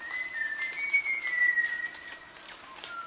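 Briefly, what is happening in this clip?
Several songbirds singing, with clear whistled notes, many of them gliding downward and overlapping one another, over a steady thin high tone.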